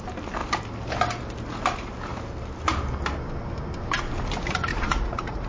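Black plastic garbage bags crinkling and rustling as belongings are handled and packed, with irregular sharp crackles and a few louder knocks.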